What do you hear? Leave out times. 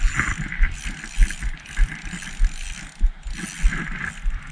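Small spinning reel on an ice-fishing rod being cranked, a continuous mechanical whirring with many short low thumps mixed in.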